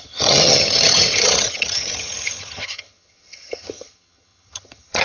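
A person making a raspy, buzzing car-engine noise with the mouth for about two and a half seconds, imitating a toy car driving, then a short, loud burst of knocks and rustling near the end.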